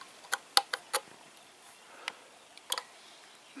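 Light, irregular clicks and taps from hands working at an air rifle's telescopic sight, with three close together about half a second to a second in and a few more spread out after.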